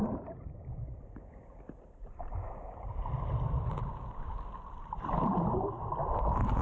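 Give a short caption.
Shallow surf churning and bubbling, heard from a camera held underwater.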